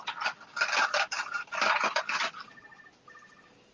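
Clicks and clatter of plastic hair clips being picked through and handled, with a sharp clack a little under two seconds in.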